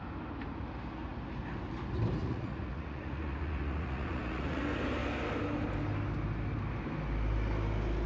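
A motor vehicle's engine running close by. It grows louder about three and a half seconds in and stays strong until near the end.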